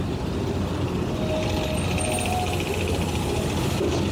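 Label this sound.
traffic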